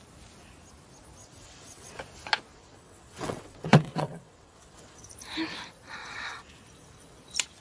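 A handful of sparse clicks and knocks from a wooden crossbow being worked and shot, the sharpest knock about four seconds in. It is followed by two short rushing sounds.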